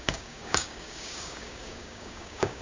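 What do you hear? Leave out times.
Handling noises at a glass-fronted snake enclosure.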